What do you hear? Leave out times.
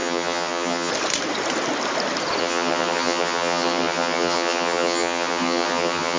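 Steady rush of running water, like a stream.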